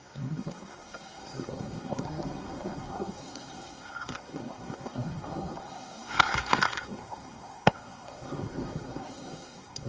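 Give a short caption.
Scuba regulator underwater.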